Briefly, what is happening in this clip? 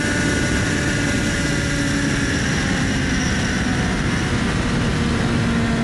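2019 Honda CB650R's inline-four engine through an Akrapovic Racing Line titanium exhaust, heard from on board while riding: it fades in, runs steadily at lower revs.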